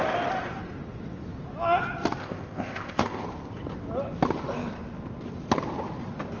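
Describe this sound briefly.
Tennis rally on a grass court.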